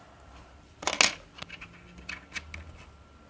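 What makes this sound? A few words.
Lego bricks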